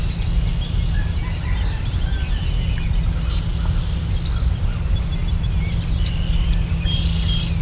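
Birds chirping and trilling over a steady low rumble.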